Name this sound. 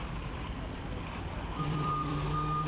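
backup alarm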